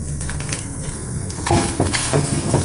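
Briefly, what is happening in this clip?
Wooden spatula stirring and scraping cooked poha with grated coconut around a pan on a gas stove.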